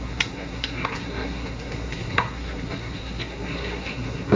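Close-miked chewing of a taco: scattered wet mouth clicks and smacks, a few every second or so, over a low steady hum.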